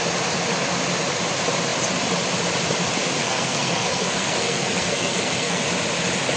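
Steady rush of a mountain stream spilling over boulders in small cascades into a pool.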